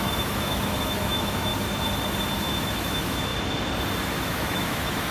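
A 5-litre lab vacuum emulsifying mixer running: a steady mechanical hum with a thin, steady high whine over it. The whine stops abruptly near the end and the sound turns duller.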